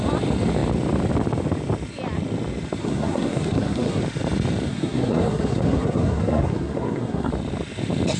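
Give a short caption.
Loud, rushing wind buffeting the phone's microphone, mixed with the running noise of a moving vehicle.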